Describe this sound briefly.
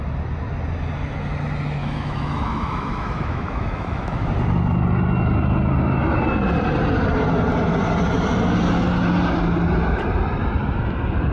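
Steady low rumble.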